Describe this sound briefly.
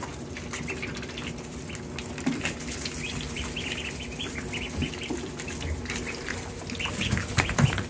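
A brood of ducklings peeping, with many short high chirps throughout.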